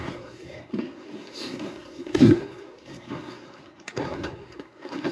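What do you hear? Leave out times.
A person scrambling over rock in a mine tunnel: irregular scrapes and knocks of rock and gear.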